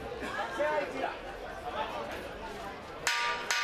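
Boxing ring bell struck twice in quick succession near the end, two short metallic rings about half a second apart: the signal for the end of a round.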